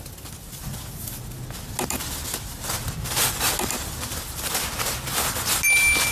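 Dry leaf litter rustling and scraping as a knife clears the forest floor, with sharp clicks twice in pairs from the blade striking. A short high ringing tone near the end.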